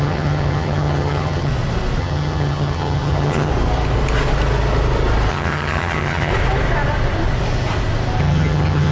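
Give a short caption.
Vehicle engine idling with a steady low hum amid traffic noise.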